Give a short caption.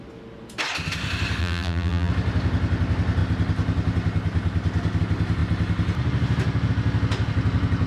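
Liquid-cooled ATV engine running with its choke cable freshly readjusted.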